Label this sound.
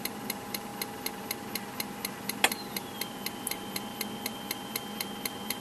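igniter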